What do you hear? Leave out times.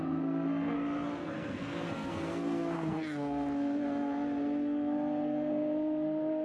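Hill-climb race car, a BMW E30, at full throttle: the engine holds long, steady high-rev pulls. There is a rush of noise and a drop in pitch as it passes close by and climbs away.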